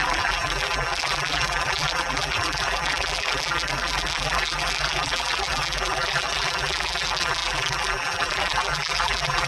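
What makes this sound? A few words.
fire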